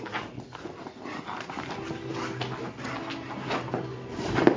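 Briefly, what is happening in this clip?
Pit bull romping around on carpet.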